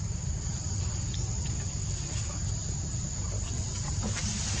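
Insects droning steadily at a high pitch over a low rumble, with a few faint scattered clicks.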